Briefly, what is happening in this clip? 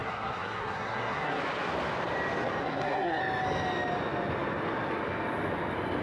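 Tram pulling into the platform and braking to a stop.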